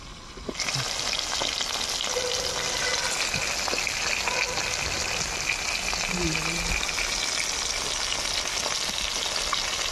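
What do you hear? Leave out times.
Bhetki (barramundi) fish pieces sizzling as they fry in hot oil in a large metal wok.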